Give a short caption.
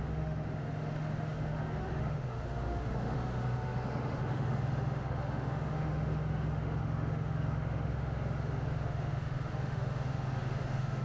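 Saen Saep canal boat's diesel engine running steadily under way, a loud low drone, with the rush of churning water from the wake.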